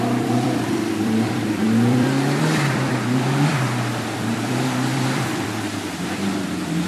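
Off-road competition vehicle's engine revving up and down several times while it drives the course, with the revs easing off about five and a half seconds in.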